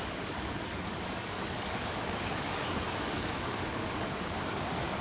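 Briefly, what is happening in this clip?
Rough sea surf: waves breaking and washing up the beach in a steady rush of water noise that swells a little now and then.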